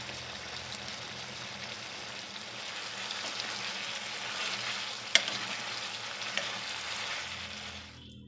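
Chayote-root and pea curry sizzling in a nonstick pan. About two and a half seconds in it grows louder as a metal spoon stirs it, with one sharp knock of the spoon against the pan a little past the middle.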